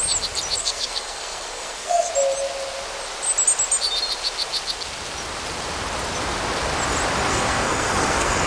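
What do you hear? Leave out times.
Woodland ambience.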